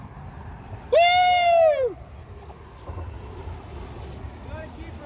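A loud, drawn-out whooping shout about a second in, rising and then falling in pitch over just under a second. Steady wind rumble on the phone's microphone runs underneath.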